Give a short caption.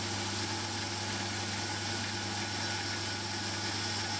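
Belt-driven milling machine running steadily at about 2000 RPM, a constant motor-and-spindle hum, while a homemade pointed carbide flow drill spins against a hardened steel file, trying to heat it by friction and melt through.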